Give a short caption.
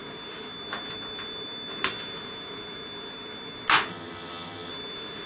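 Test leads being handled and hooked up: light clicks and a short rustle.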